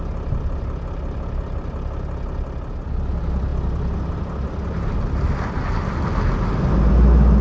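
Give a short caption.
A van's engine and road noise as it drives slowly and turns around.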